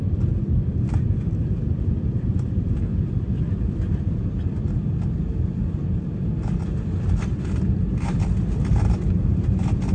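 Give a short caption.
Jet airliner cabin noise on landing: a steady low rumble of engines and airflow as the plane comes in over the runway and rolls out.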